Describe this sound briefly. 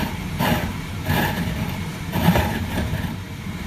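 Handling noise of a rusted steel nut turned in the hand against the bolt in a vise.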